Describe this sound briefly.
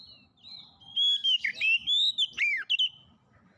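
Male oriental magpie-robin singing.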